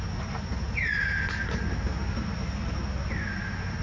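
Steady high-pitched insect drone, with two calls about two seconds apart that drop in pitch and then hold a steady note for about a second. A few sharp clicks over a low rumble.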